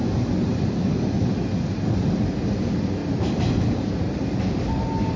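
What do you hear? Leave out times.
KiHa 001 diesel railcar in motion: its engine drones steadily.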